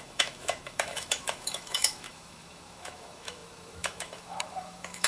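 Light, irregular metallic clicks and taps as a flat steel spanner is worked onto an angle grinder's spindle and flange nut, steel knocking against steel.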